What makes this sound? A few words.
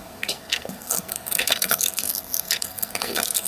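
ticking and chewing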